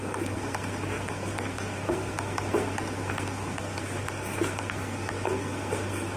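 Day-old Wäller puppies suckling at their mother's teats: soft, wet smacking and clicking, irregular, several a second.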